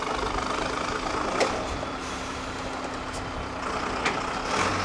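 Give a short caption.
Diesel engine of a 6x6 MAN trial truck running low with a few sharp knocks.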